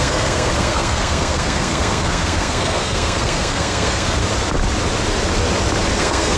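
Steady rush of a waterfall, an even wash of falling-water noise, with two brief knocks, one a little past the middle and one near the end.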